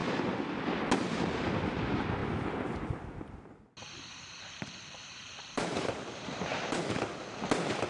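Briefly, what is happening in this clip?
Firework cakes firing.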